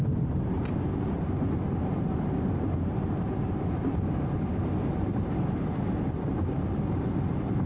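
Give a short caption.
Toyota Corolla sedan on the road: steady engine and tyre rumble.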